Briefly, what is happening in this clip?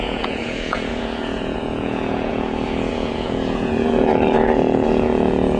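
Electric ducted-fan model jet flying past, its whine falling in pitch as it moves away.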